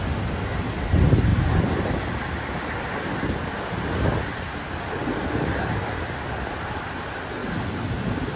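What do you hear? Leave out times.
Typhoon wind and heavy rain.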